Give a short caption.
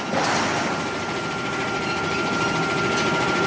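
Forge shop machinery running steadily with a held high whine over a lower hum, broken a few times by short sharp metal clanks.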